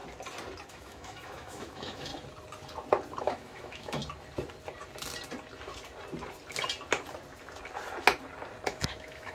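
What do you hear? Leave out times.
Whippet puppies and a cat eating dry kibble from a shared bowl: irregular crunching and small clicks of kibble and teeth against the bowl.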